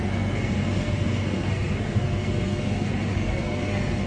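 Steady mechanical drone with a low hum and a thin high steady tone through it, unchanging throughout.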